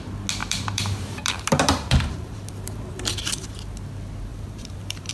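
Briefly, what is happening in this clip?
Hands handling a foamiran flower on a metal snap hair clip.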